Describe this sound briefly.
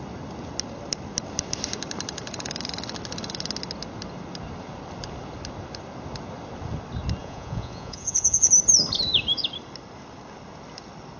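Shimano Baitrunner DL2500FA spinning reel ticking in runs of rapid clicks as a hooked carp pulls line off the spool. Birds chirp briefly.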